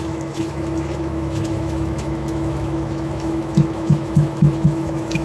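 A spatula stirring and breaking up ground beef in a stainless steel pan, faint under a steady low hum. About three and a half seconds in come a handful of soft, low knocks as the spatula pushes the meat against the pan.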